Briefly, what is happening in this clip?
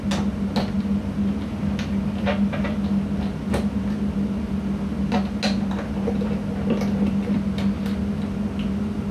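Irregular small clicks and ticks of a small Phillips screwdriver and fingers working the tiny screws and plastic parts of a Sony ILX-LR1 camera's opened rear cover.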